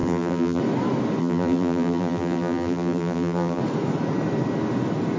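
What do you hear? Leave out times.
Jet airliner engines at takeoff power, heard from inside the passenger cabin during the initial climb after liftoff: a steady rush of noise with a faint high steady whine.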